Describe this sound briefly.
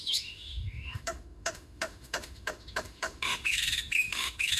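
Black-winged myna (jalak putih) singing in bursts of fast, rapidly repeated notes and harsh chattering phrases.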